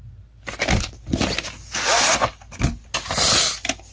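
A VHS cassette being slid out of its cardboard sleeve: a sharp knock about a second in, then rustling and scraping of plastic against cardboard.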